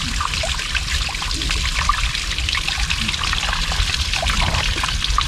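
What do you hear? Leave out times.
Water trickling steadily in a small stream, with many small splashes.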